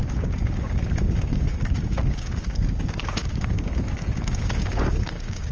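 Mountain bike riding fast over loose stones: a steady low rumble from the tyres and wind on the helmet camera's microphone, with scattered sharp clicks and rattles from stones and the bike.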